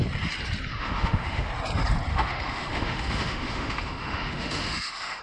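Wind buffeting the camera microphone over the rumble and rattle of a mountain bike rolling along a dirt trail, with many small knocks; the rumble drops away briefly near the end.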